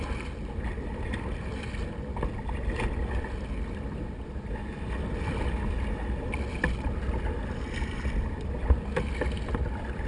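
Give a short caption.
Sea kayaking in open chop: water washing and splashing against a plastic sit-on-top kayak's hull with the paddle strokes, over a steady wash of sea and wind.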